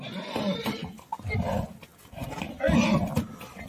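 Horses neighing: about four short, rough calls in a row.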